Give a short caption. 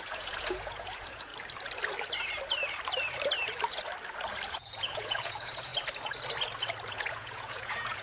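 Small songbirds singing a fast, closely packed string of short high chirps and trills, phrase after phrase with little pause, over a steady sound of running water.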